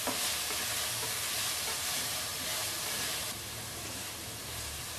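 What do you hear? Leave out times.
Chopped onions sizzling in hot oil in a metal pot while a spatula stirs them, with scattered clicks of the spatula against the pot.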